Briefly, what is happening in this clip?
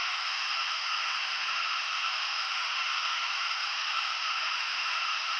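Steady steam hiss from the Youchoos sound decoder in a Dapol OO-gauge Wainwright SECR D-class model locomotive, played through its small onboard speaker, so it sounds thin with no low end.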